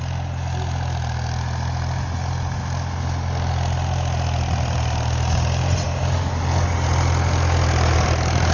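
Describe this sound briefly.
Tractor engine running steadily under load as it pulls a tillage implement through dry soil.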